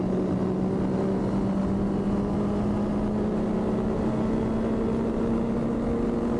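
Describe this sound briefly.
Sport motorcycle engine running steadily at cruising speed, heard on board over road and wind rumble. Its pitch holds level.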